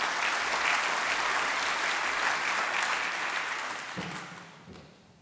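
Audience applauding, a steady clapping that fades out about three and a half to four and a half seconds in.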